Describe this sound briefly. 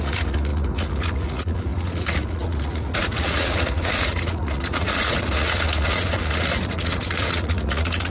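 Plastic rice-cake bag crinkling and rustling as it is handled, with scattered light clicks and a few sharper knocks. A low steady hum runs underneath.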